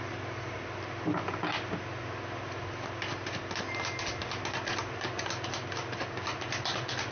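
A deck of tarot cards shuffled by hand: a quick clatter of cards slapping together, about five or six a second, starting about two and a half seconds in. Before it, two soft knocks near one and a half seconds in as a card is laid down on the table.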